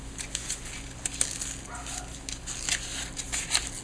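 Light crinkling and rustling of the paper wrapper and cardboard tube of a just-opened can of refrigerated crescent dough being handled and peeled, over a steady low hum.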